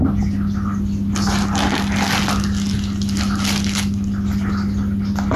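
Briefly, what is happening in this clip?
Plastic bubble wrap crinkling as it is handled.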